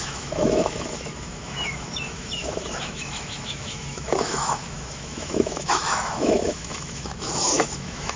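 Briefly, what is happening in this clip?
Hands squeezing and crumbling wet red dirt in a tub of muddy water.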